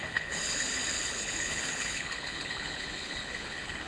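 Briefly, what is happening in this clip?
Underwater ambient noise picked up by a diver's camera: a steady hiss with a faint high tone.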